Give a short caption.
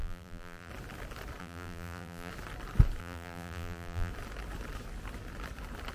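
Steady light rain falling on wet paving, with a few dull low thumps.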